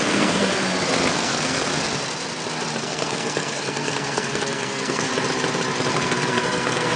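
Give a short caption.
Arctic Cat Panther snowmobile's fan-cooled Kawasaki 440 two-stroke engine running at a steady idle.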